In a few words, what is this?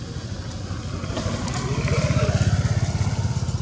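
engine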